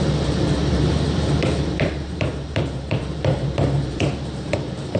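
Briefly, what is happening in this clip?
Hammer tapping a wooden top disc down onto a slatted wooden lantern frame.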